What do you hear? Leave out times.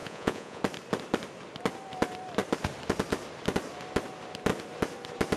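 Fireworks display: a dense, continuous barrage of bangs and crackling.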